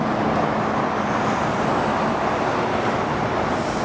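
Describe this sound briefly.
Steady traffic rumble with a low engine hum; no clear bird call stands out above it.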